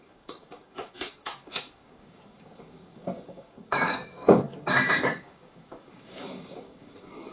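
Glass bottle and tumbler being handled: a quick run of about five sharp clicks in the first two seconds, then a louder cluster of glass clinks and knocks with a ringing tone about four to five seconds in, followed by a soft hiss near the end.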